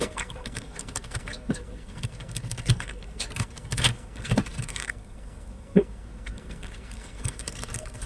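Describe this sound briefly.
Scattered small clicks and taps of a screwdriver turning screws and of hands working the plastic fan shroud of a graphics card.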